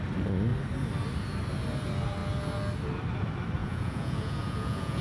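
Steady roadside street noise: a low traffic rumble with faint voices in the background.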